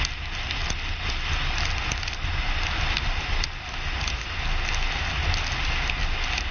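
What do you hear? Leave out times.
Wind and road noise from a car driving on a wet road, picked up by a camera mounted on the car's outside: a steady low rumble with a rushing hiss, and a constant crackle of water drops hitting the camera.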